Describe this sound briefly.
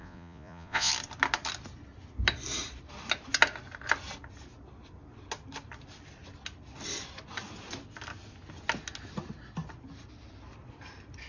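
Ratchet with a 13 mm socket working a thermostat-housing bolt.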